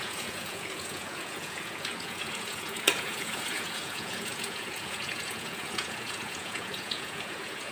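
Marinated chicken pieces sizzling steadily in hot oil and masala in a frying pan while being stirred and browned with a metal spatula, with an occasional clack of the spatula against the pan, the sharpest about two and a half seconds in.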